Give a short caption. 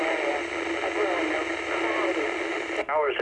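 A NOAA weather radio broadcast received on a Maxon SM-4150 VHF mobile radio and heard through its speaker.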